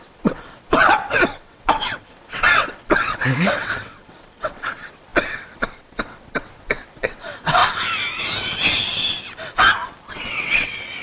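Men coughing over and over in short, irregular fits, choking on smoke, with a longer rasping, wheezing stretch about seven and a half seconds in.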